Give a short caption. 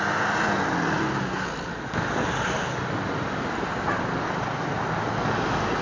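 Suzuki Smash underbone motorcycle's single-cylinder four-stroke engine running on the move, under steady wind and road noise.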